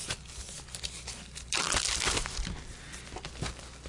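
Plastic shrink wrap being torn open on a vinyl LP, with light crinkling and one loud tear of under a second about two seconds in.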